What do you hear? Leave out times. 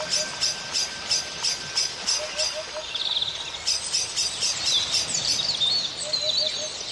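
Birds chirping and trilling in quick runs of high notes.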